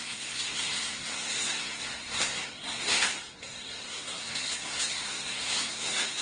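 Plastic packaging crinkling and rustling as a folded dress is taken out of its bag and handled, with louder crackles about two and three seconds in.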